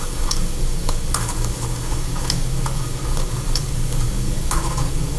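A stylus tapping and clicking on a drawing tablet during handwriting: irregular light clicks, a few a second, over a low steady hum.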